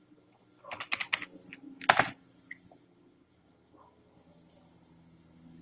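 Typing on a computer keyboard: a quick run of keystrokes about a second in, then one louder click just after two seconds.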